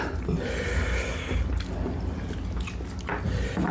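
Close-miked wet eating sounds: chewing, and curried katla fish head squelching as it is pulled apart by hand, with small scattered clicks.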